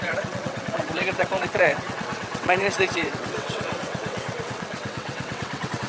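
Royal Enfield Classic 350's single-cylinder engine idling with a steady, rapid, even pulse. People's voices can be heard over it.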